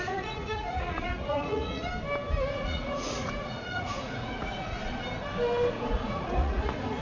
Paseo Balcon de Europa, Nerja - brandy, por favor
sitting down to the terrace of the tapas cafe, a violinist is playing irish folk tune near the place, I give a light to someone, having a brandy
Nerja, Málaga, Spain, 11 December 2007